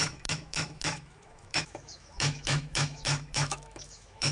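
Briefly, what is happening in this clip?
Mallet striking a wood chisel to chop a mortise in a timber.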